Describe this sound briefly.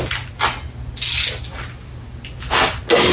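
A ratchet wrench clicking and metal tools clattering in several short bursts as the connecting-rod bolts on an LS V8 stroker bottom end are run down, the first step toward their 30 ft-lb torque.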